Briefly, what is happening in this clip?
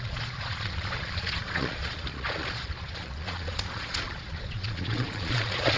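Rubber boots wading through a shallow creek, the water sloshing and splashing with each step.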